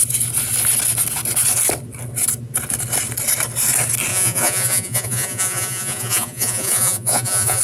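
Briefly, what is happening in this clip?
Sheets of origami paper rustling and crinkling in the hands as a folded paper model is shaped and collapsed, coming in stretches of crisp crackling with short lulls between them.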